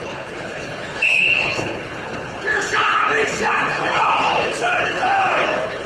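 A short, loud referee's whistle blast about a second in, starting the wrestlers in neutral. It is followed by coaches and spectators shouting in a gym.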